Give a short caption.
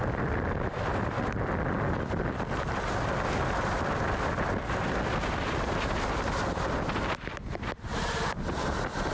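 Sprint kart engine running on track, its note steady for stretches, with wind noise on the microphone and a few brief dropouts.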